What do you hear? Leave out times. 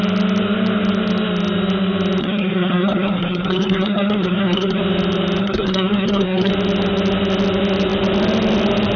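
Quadcopter motors and propellers humming close to the onboard microphone, the pitch wavering slightly with the throttle.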